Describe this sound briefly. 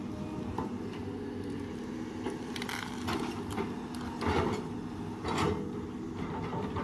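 CAT 320D hydraulic excavator's diesel engine running steadily under load while its bucket digs through soil, roots and brush. Frequent sharp cracks and snaps of breaking wood and knocks of the bucket are heard over the engine.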